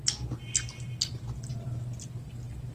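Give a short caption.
A person chewing and eating mango slices dipped in shrimp paste close to the microphone: irregular wet mouth clicks and smacks, over a steady low hum.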